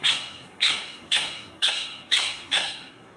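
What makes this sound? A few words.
parrot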